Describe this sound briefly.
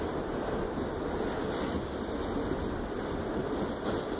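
R68 subway car running at speed through a tunnel, heard from inside the car: a steady, loud rumble of wheels on the rails.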